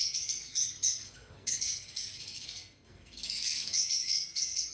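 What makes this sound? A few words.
lovebirds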